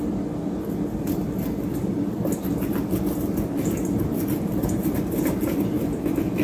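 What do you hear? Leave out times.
A knife scraping down a roasted corn cob, cutting the kernels off so they drop and click into a stainless steel bowl.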